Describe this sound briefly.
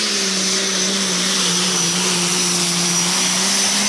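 International 1486 super stock pulling tractor's diesel engine running flat out under load.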